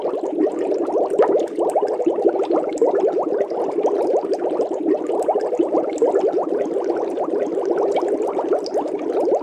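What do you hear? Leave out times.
Aquarium water bubbling steadily: a dense, unbroken stream of small bubbles with a fine crackle.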